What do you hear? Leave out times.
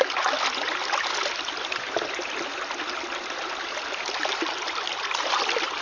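Shallow stream trickling steadily over rocks, with scattered small splashes and clicks from hands rinsing vegetables in the water.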